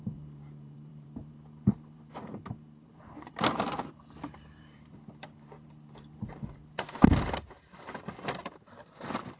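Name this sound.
car door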